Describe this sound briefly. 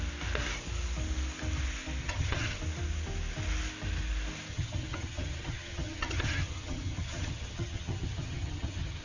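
Potatoes and cauliflower in masala sizzling steadily in a metal pan while a metal ladle stirs and scrapes through them, with several louder scrapes of the ladle against the pan.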